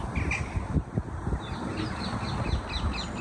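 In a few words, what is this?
birds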